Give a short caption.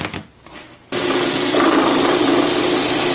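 A sharp click and a few light taps and scrapes as a hand punch marks the hole centre on a wood block.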